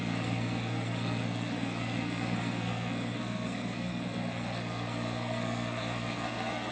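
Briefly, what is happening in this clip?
Kubota four-wheel-drive mini tractor's small diesel engine running steadily under load as it drives a rotavator through a flooded paddy. The engine grows gradually fainter as the tractor moves away.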